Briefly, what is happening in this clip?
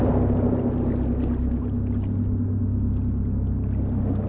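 Deep underwater ambience.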